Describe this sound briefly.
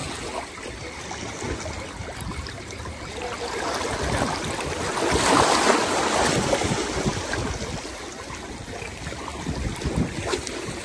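Sea water lapping and sloshing with wind on the microphone, and a few small knocks.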